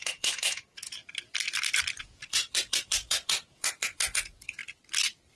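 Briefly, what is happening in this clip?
Hands handling plastic fashion dolls and their fabric dresses.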